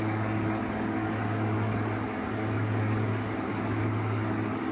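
OXBO self-propelled green bean harvester running steadily while harvesting: a low, even engine hum with a broad mechanical rush over it.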